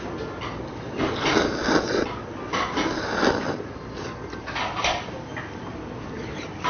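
A man slurping ramen noodles from a bowl in two long, noisy draws, about one and two and a half seconds in, followed by a few shorter eating sounds.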